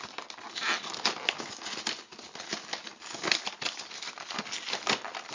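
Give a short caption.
Plastic and cardboard packaging of a card gift box crinkling and crackling as it is handled and opened, with a steady run of irregular rustles and sharp little snaps.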